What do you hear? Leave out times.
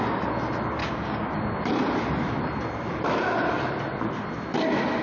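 Tennis ball struck by racket strings in a rally.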